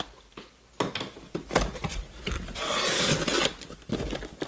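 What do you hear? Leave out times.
Cardboard shipping case of sealed trading-card hobby boxes being opened and unpacked by hand: irregular scraping, rustling and sliding of cardboard and wrapped boxes, with a few knocks as boxes are set down.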